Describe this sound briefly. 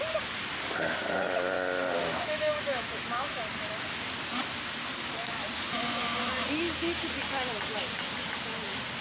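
People talking quietly and off and on over a steady hiss.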